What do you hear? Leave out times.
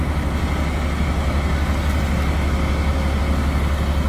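Steady low rumble of tugboat diesel engines at work, with faint steady tones above it.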